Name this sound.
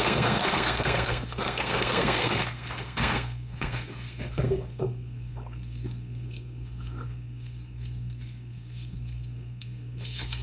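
plastic bag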